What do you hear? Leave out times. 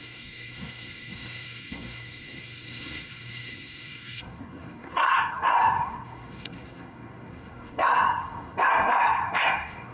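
Husky barking: two sharp barks.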